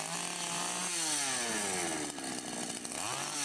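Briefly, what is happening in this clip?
Patriot 4518 two-stroke chainsaw, bar and chain off, running and revved up and down repeatedly between idle and high speed. This is a test run to check that the repaired oil pump now feeds oil.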